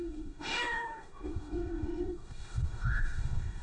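Seal-point Siamese cat meowing at close range. A long, level, low call is followed about half a second in by a sharper meow that rises and falls, then another long, level call. Low bumps and a rustle come near the end.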